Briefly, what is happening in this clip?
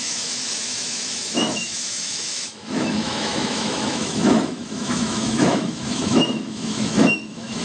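Peckett 0-6-0 industrial steam locomotive working hard.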